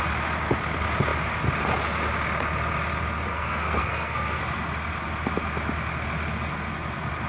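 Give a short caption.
Farm tractor engine running steadily as the tractor pulls away, a low, even drone, with a few short clicks and knocks over it.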